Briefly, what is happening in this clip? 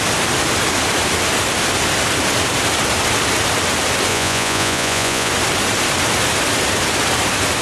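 Waterfall pouring down rocky cascades.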